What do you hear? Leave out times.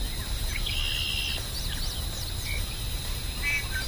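Birds calling at dawn.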